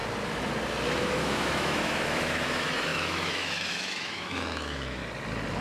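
Toyota Land Cruiser 40-series engine running as the 4x4 drives past, passing closest about three and a half seconds in.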